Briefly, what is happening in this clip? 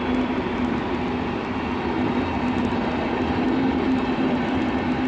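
Red regional passenger coaches rolling along the platform, a steady running noise of the train with a constant low hum.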